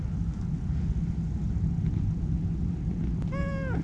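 A domestic tabby cat gives one short meow about three and a half seconds in, its pitch steady and then dropping at the end, over a steady low rumble.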